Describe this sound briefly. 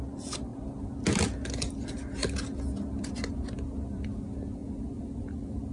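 A trading card being handled and slid out of its clear plastic sleeve: light plastic crinkles and clicks at uneven intervals.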